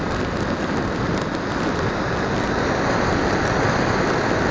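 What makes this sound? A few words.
RC plane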